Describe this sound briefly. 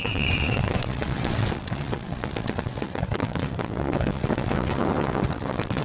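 Aerial fireworks shells launching and bursting one after another, a dense run of sharp bangs and crackles with no let-up.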